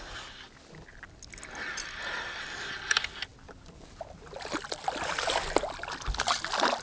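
Lake water sloshing against the side of a fishing boat while a hooked lake trout is reeled in. From about halfway through it gets louder, with splashing and a run of short clicks and knocks as the fish thrashes at the surface beside the boat.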